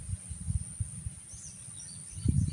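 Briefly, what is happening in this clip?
Outdoor ambience: a steady high insect drone with scattered small bird chirps.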